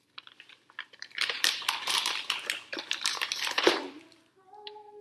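Candy packaging crinkling and rustling as it is handled and opened: a few light clicks, then a dense stretch of crackling from about one and a half seconds in that stops sharply near the end.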